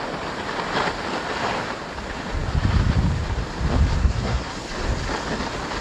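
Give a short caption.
Skis sliding and scraping over packed, groomed snow, with wind buffeting the microphone.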